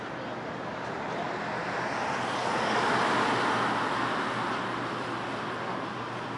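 A car passing by on a city street, its road noise swelling to a peak about two and a half seconds in and then fading, over a steady background traffic hum.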